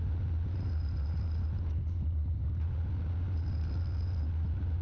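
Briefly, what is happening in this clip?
Metal lathe running, turning an aluminum disc with light cuts: a steady low machine hum.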